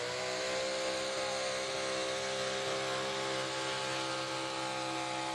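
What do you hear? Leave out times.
A modified pulling truck's engine revs up and is held at high, steady revs under load.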